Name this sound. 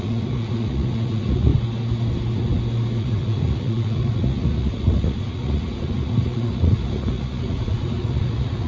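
mechanical hum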